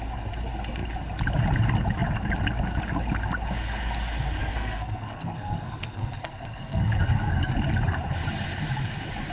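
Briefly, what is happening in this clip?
Scuba diver breathing through a regulator underwater: a hiss on each inhale and a burst of bubbling exhaust on each exhale, about five breaths at an even pace.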